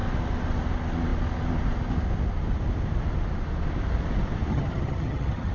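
BMW R 1250 GS Adventure's boxer-twin engine running steadily as the bike rides along, under a loud, even rush of wind and road noise.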